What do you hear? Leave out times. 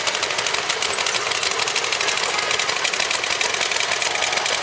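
Rail speeders running past one after another on the track, their small engines chugging steadily.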